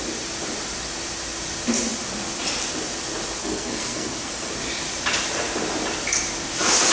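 Marker pen writing on a whiteboard: a run of short strokes, with a longer, louder stroke near the end.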